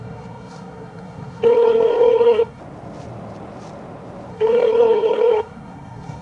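Telephone ringback tone of an outgoing call, two steady one-second rings about three seconds apart, the call still waiting to be answered. Between the rings a low steady car-cabin hum.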